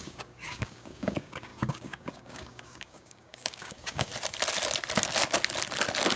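Plastic packaging of a spinning reel being handled as its cardboard box is opened: scattered taps and rustles, then dense crinkling of the plastic bag from about three and a half seconds in.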